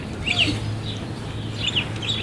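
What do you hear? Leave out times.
Birds chirping in short calls, a handful of times, over a steady low hum.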